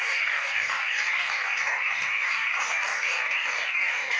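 Audience applauding with steady clapping, which dies away near the end.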